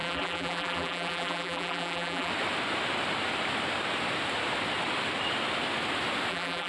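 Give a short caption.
Steady rain falling on the leaves of the vegetation, an even, unbroken hiss.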